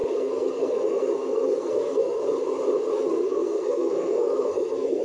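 Small crucible melting furnace running hot, a steady, even rushing noise of its fire with a faint low hum underneath.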